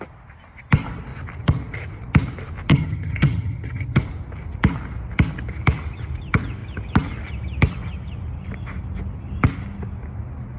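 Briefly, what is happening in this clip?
Basketball dribbled on a hard outdoor court.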